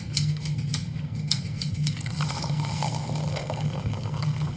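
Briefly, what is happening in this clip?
Metal spatulas clicking and scraping on a teppanyaki griddle.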